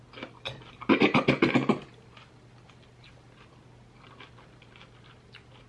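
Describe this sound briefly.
Close chewing of crisp raw cucumber slices, with faint crunches and wet clicks of the mouth throughout.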